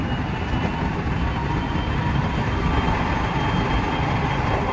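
JR West 207 series electric train running at speed, heard from inside the driver's cab: a steady rumble of wheels on rail with a faint high whine over it.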